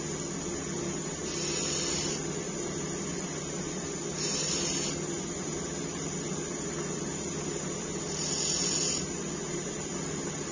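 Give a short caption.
Bench grinder motor running with a steady hum while the steel blade of a hand-forged spoon knife is pressed against the spinning wheel in short passes.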